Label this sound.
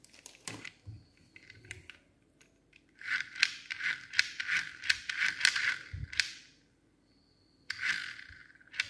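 plastic bag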